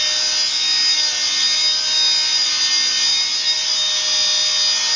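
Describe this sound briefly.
Nine-Eagles Solo Pro 319 Black Hawk micro RC helicopter's electric motor and rotors whining steadily as it lifts off and hovers, the pitch shifting slightly now and then.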